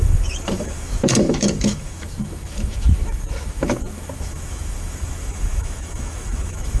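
Irregular knocks, clicks and scuffs of a landed fish being handled on a fiberglass boat's bow deck, the loudest cluster about a second in, over a low steady rumble.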